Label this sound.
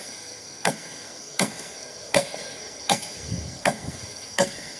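wood chopping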